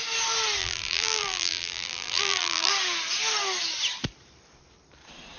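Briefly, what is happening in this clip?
Arrma Typhon V4 RC buggy's brushless motor whining, its pitch swooping up and down with the throttle. After a brief break.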